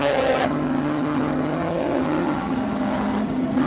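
Honda NSX V6 engine heard from inside the race car at speed, its note sagging slowly, dropping in pitch about two-thirds through and climbing again near the end.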